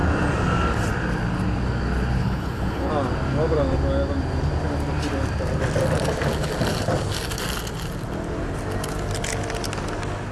Strozynskiego, Orlen gas station - car wash and air compresor
sound of automatic car wash in full operation. man talking on a phone nearby. air compressor pumping air into a tire. (roland r-07 internal mics)
Poznań, Poland, 12 September, 11:04